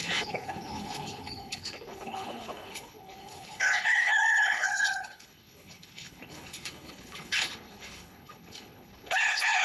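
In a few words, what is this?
rooster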